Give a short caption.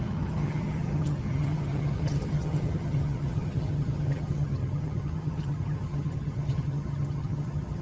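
A motor running steadily with a low hum that flutters quickly, with a few faint clicks.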